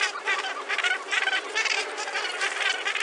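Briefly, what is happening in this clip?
A large Cape gannet colony calling.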